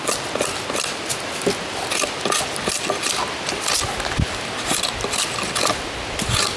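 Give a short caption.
Small wooden-handled axe chopping into a thin branch laid on a stump: sharp knocks of the blade biting into the wood.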